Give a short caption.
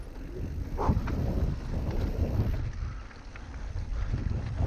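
Wind buffeting the camera microphone over the rumble of mountain bike tyres rolling fast down a dry dirt trail, with a few sharp knocks and rattles from the bike over bumps.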